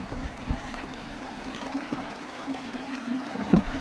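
A shallow mountain creek babbling steadily over rocks, with a few light footsteps and one loud thump near the end as the hiker crosses it.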